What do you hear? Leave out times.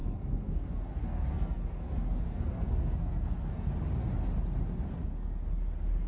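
Steady low rumble aboard a passenger ferry: its engines running and its propeller churning the water, with wind on the microphone.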